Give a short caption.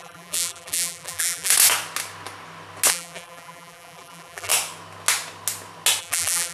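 Sweet corn kernels popping and crackling as the cob roasts and chars over an open gas flame.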